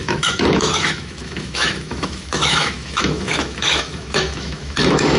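Metal ladle stirring and scraping a thick onion-tomato masala around a steel kadhai: irregular scrapes and clicks against the pan over a light sizzle, with a louder run of scraping about five seconds in.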